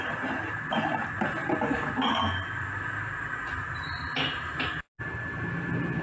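A metal spoon stirring dal in a pressure cooker pot, clinking and scraping against the metal sides several times over the first few seconds.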